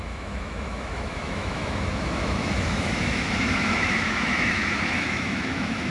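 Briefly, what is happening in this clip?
Freight train of container wagons hauled by an E494 electric locomotive passing at high speed.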